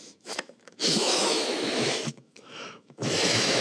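A man blowing hard into a rubber balloon twice, each blow a long rush of breath lasting about a second, with a short intake of breath before each, close to his headset microphone.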